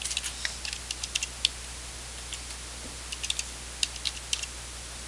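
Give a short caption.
Scattered clicks of typing on a computer keyboard, in short runs, as numbers are keyed into a table, over a faint steady low hum.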